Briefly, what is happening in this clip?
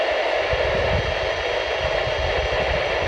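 Steady static hiss from a Midland weather alert radio's speaker: the NOAA Weather Radio broadcast has dropped out mid-sentence, a sign of lost or weak reception. An irregular low rumble runs underneath.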